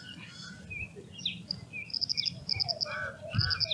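Birds chirping faintly in the background, with short rapid high trills repeating from about two seconds in, along with a few lower notes, and a brief soft knock near the end.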